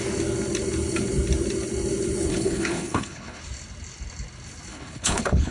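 Electric pottery wheel motor humming faintly as the wheel head spins, then switching off and going quiet about three seconds in. A quick cluster of light clicks and knocks comes near the end.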